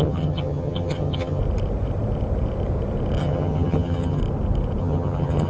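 Steady road and engine noise heard from inside a moving car.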